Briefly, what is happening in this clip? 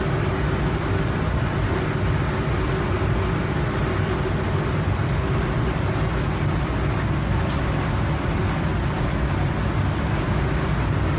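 Steady machinery running noise from a commercial refrigerator's condensing unit, compressor and condenser fan, with a low rumble and a faint steady hum. It is running while refrigerant is charged into it through a gauge manifold.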